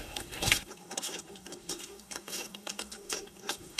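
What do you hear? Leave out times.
A stiff flour, milk and butter dough being stirred frantically in a saucepan: the utensil clatters against the pan in a fast, rattling run of knocks.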